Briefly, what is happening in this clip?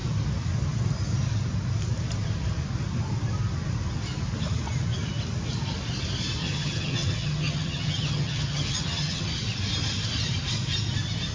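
Outdoor ambience: a steady low rumble.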